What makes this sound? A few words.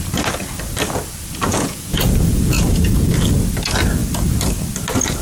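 footsteps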